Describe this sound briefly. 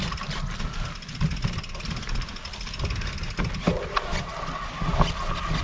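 Wind rumbling on the microphone during an electric mountain bike ride, over the rolling and rattling of the bike on a trail, with scattered clicks and a faint thin whine coming and going.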